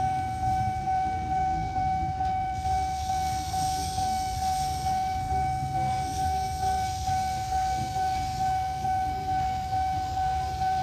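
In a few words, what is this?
level crossing alarm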